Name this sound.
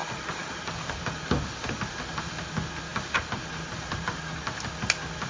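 treadmill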